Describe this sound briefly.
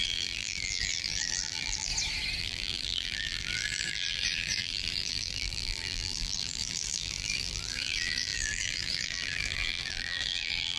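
A chorus of many songbirds singing together: a dense, continuous mix of high chirps and trills.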